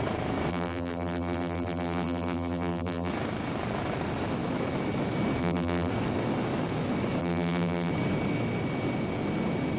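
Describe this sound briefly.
Helicopter running steadily, heard from on board: a dense, unbroken rotor and engine noise with a faint, steady high whine running through it.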